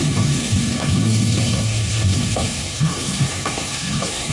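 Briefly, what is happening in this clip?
Korean squash (aehobak) strips sizzling in hot olive oil and garlic in a stainless steel pan as they are stirred with a wooden spatula.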